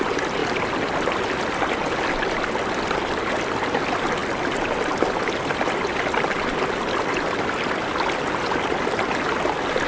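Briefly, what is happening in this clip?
Rushing water during a flood: a steady, dense, even noise with no breaks or distinct events.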